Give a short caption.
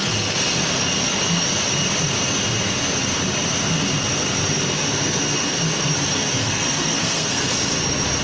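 Engine-driven corn sheller running steadily.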